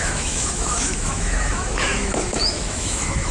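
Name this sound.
birds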